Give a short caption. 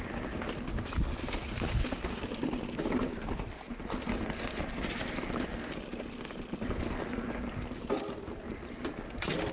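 Mountain bike rolling over a rough dirt trail: steady tyre and wind rumble, with the bike clattering over bumps.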